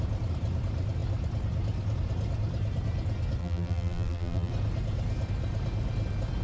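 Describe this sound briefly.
Cessna 337 Turbo Skymaster's push-pull pair of turbocharged piston engines running steadily at taxi power, heard inside the cockpit as a low drone.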